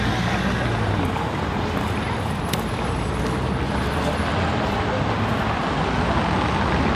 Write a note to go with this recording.
Soldiner Straße/Koloniestraße, Berlin - traffic, passers-by. Soldiner Straße and Koloniestraße are both streets with moderate traffic. After a few minutes, several workers gather around the two bus stops. They continue their chatting and laughing from one side of the street to the other until they finally catch their bus. Thanks to the near Tegel airport there is no place in Soldiner Kiez without aircraft noise. [I used the Hi-MD-recorder Sony MZ-NH900 with external microphone Beyerdynamic MCE 82], Soldiner Straße/Koloniestraße, Berlin - Verkehr, Passanten. Sowohl die Soldiner Straße als auch die Koloniestraße sind mäßig befahren. Nach einer Weile sammeln sich mehr und mehr Arbeiterinnen an den beiden Bushaltestellen. Bis sie einsteigen und abfahren, führen sie ihr Gespräch auch über die Straße hinweg fort. Durch den nahen Flughafen Tegel gibt es keinen Ort im Soldiner Kiez, an dem nicht in regelmäßigen Abständen Fluglärm zu hören wäre.